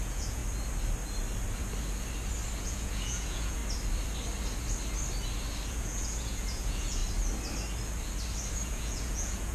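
Steady background hum and hiss, with faint short high chirps scattered throughout.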